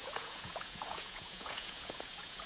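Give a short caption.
Light splashing and sloshing of shallow river water as people wade and feel around a pile of submerged branches, a few small splashes scattered through. Over it runs a steady high-pitched insect drone.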